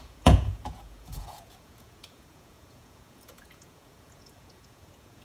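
A sharp snap about half a second in as the flip cap of a plastic soy sauce bottle is opened, then soy sauce pouring quietly onto chicken in a stainless steel bowl, with a few faint drips and ticks.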